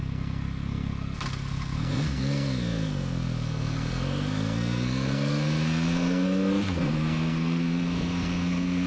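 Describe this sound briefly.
Yamaha MT-09 SP's inline three-cylinder engine heard on board while riding.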